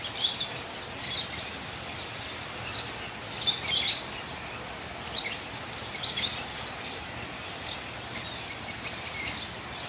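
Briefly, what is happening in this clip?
Outdoor ambience of a steady high-pitched insect chorus.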